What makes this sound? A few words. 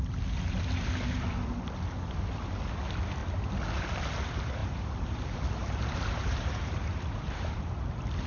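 waves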